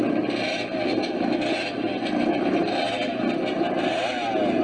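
Sprint motorcycle engine running loud and rough, its pitch rising briefly near the end as it revs.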